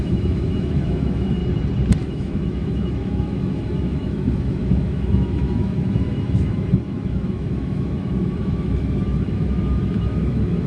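Cabin noise inside a Bombardier CRJ200 regional jet taxiing: a steady low rumble from its rear-mounted General Electric CF34 turbofans and the rolling, with a faint engine whine above it that rises slowly in the second half. A single sharp click about two seconds in.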